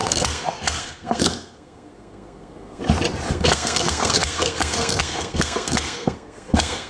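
Motorcycle fork tube worked in and out as a slide hammer, the washer knocking the new fork bushing down into the outer tube: rapid metallic knocking, several strokes a second, in two runs with a pause of about a second and a half near one and a half seconds in.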